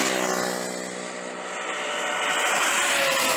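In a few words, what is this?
motorcycle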